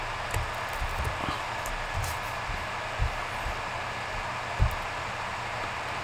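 Steady hiss and low hum of room tone, with a few soft, brief low thumps scattered through it, the loudest about a second before the end.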